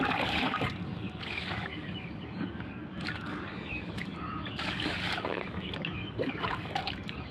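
Water poured onto garden plants and soil, splashing and trickling in about four short pours, the first the loudest.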